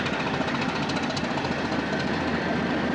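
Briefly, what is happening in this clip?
Northern Ireland Railways diesel railcar approaching, its engine running under a steady rushing noise.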